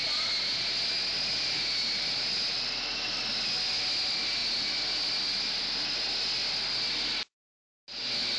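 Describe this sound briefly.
Loud, steady machine noise, like a motor-driven blower, with a high whine that wavers slowly up and down in pitch.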